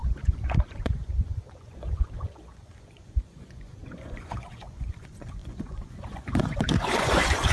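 Scattered low thumps and knocks on an inflatable kayak, then a loud splash about six and a half seconds in as a dog jumps off the bow into the lake, with churning water as it starts to swim.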